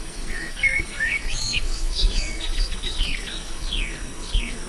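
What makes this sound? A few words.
birds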